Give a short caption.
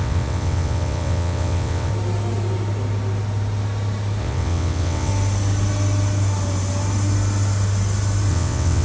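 Caterpillar M322D MH wheeled material handler's diesel engine running steadily with a low hum while its hydraulics raise the cab and move the boom.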